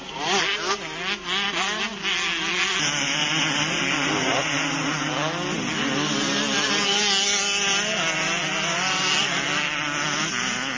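Several motocross bikes' engines buzzing at once, their pitch rising and falling as the riders rev through the gears, louder from about two and a half seconds in.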